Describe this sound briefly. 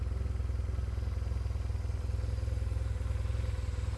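BMW R 1150 R's air/oil-cooled boxer twin idling steadily.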